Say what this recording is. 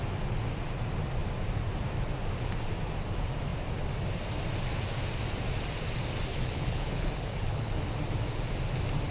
Soundscapes > Nature
Sound taken next to river where long reed-like plants are being blown in the wind. (Some vehicles audible.)